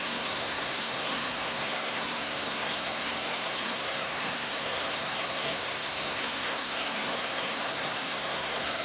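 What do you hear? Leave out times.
Small woodland waterfall: water cascading over rocks in a steady, unbroken rush, strong in the hiss range.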